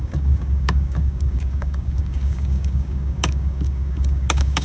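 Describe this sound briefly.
A spoon clinking against a ceramic bowl while a wet mixture is stirred.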